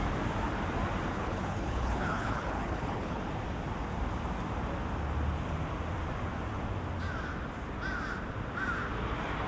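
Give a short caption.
Steady road traffic on a city street.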